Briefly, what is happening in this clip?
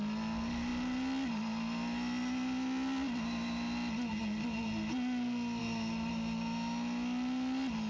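Norma sports-prototype race car engine heard from the cockpit at full racing pace.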